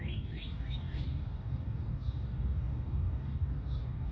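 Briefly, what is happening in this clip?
Northern cardinal singing.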